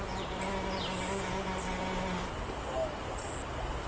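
A fly buzzing in a steady drone, cutting off suddenly about two and a half seconds in.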